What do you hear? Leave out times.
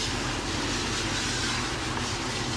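Steady hiss of soapy water spraying continuously from a bathing-system car-wash nozzle onto a small dog and the stainless steel tub.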